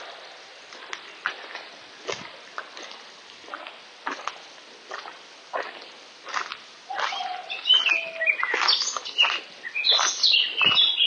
Soundscapes > Nature
Birds chattering to each other at the beck in Keighley, West Yorkshire
Morning, Field-recording, Bird, Birdsong, Nature, Birds, Peaceful